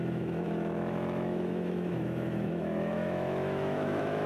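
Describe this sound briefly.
Yamaha MT-07's 689 cc parallel-twin engine with a tuned aftermarket exhaust, heard from on board while riding: the revs climb and fall repeatedly as the rider works the throttle and gears.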